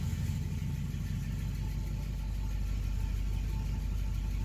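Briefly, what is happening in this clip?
A 1965 Mustang's 289 V8, running on Fitech Go Street EFI, idles steadily.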